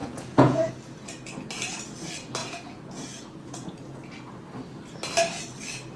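Tableware clinking and knocking: two sharp strikes, about half a second in and again near the end, each with a short ringing tone, with lighter taps and clicks between.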